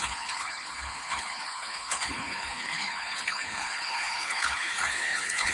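Battery-powered Lego Duplo toy train running on plastic track, its small motor and gears whirring steadily with the wheels clattering over the track. A sharp click stands out about four and a half seconds in.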